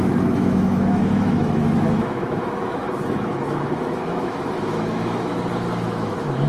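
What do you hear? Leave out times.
Road traffic on a busy multi-lane street: a steady wash of car tyre and engine noise.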